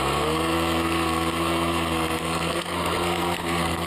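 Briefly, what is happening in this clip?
Dirt bike engine running under throttle on an off-road trail. Its note dips and climbs back a few times as the throttle is eased and reopened, over a steady rush of wind and rattle.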